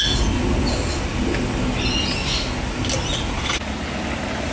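Kitchenware clinking and knocking as a wooden spoon works a pot of simmering sugar syrup on a gas stove: a sharp ringing clink just after the start, then two knocks about three seconds in, over a steady low background noise.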